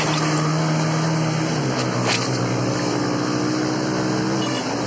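Motorcycle engine running steadily while riding, over a steady rushing hiss. The engine note drops about one and a half seconds in and climbs briefly near the end, with two short knocks along the way.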